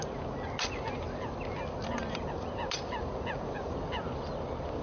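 Two sharp clicks about two seconds apart, over many faint short bird calls in the background.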